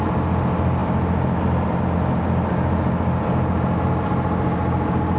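A fishing boat's engine running steadily while underway, heard from the deck as an even, low drone that does not change.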